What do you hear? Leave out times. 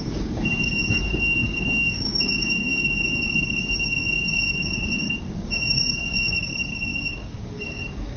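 Express train coaches running on the track, heard from an open coach door: a steady rumble with clicks over the rail joints.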